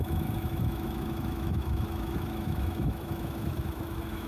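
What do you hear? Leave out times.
Iveco Daily van's diesel engine idling steadily.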